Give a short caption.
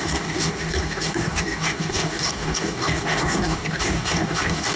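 Wire balloon whisk beating flour into an egg-and-oil batter in a ceramic bowl, a faint, quick scraping of the wires against the bowl.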